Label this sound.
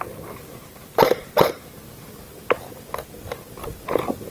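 footsteps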